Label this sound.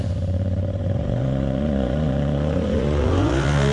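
UTV engine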